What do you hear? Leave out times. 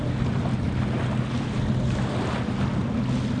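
Wind rushing across the microphone over a low steady engine drone from the passing cruise ship Emerald Princess.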